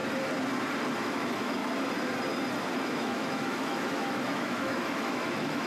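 Steady din of a pachinko parlor: many machines running at once, with their steel balls rattling through them, blending into one unbroken noise without distinct events.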